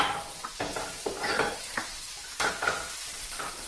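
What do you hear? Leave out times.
Onion, spring onion, garlic and ginger sizzling in hot oil in a wok, with a wooden spatula scraping and knocking against the wok at irregular moments as they are stir-fried.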